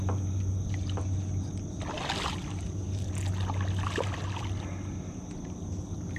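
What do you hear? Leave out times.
A hooked fish fought on rod and reel from a small boat.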